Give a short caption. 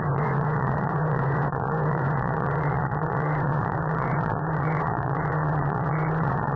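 Boat engine running hard at a steady speed, heard close up from on board over the rush of water and wind. Its pitch holds level.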